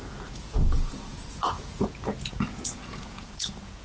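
A person sipping milk tea and tasting it: a soft low swallow just under a second in, then several small lip smacks and mouth clicks.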